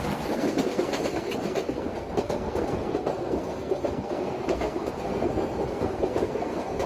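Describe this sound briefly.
A train running along the track with a steady rumble.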